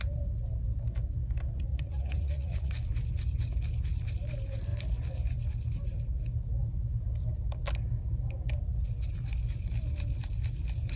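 Small precision screwdriver turning the two tiny bottom screws back into an iPhone XS's frame: many faint scratchy clicks and ticks of the bit in the screw heads, with a couple of sharper ticks, over a steady low hum.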